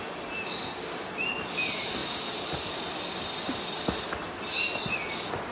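Forest birds calling, with short whistled notes and a few quick rising chirps, over a steady high insect hiss. A few faint footsteps sound on the dirt trail.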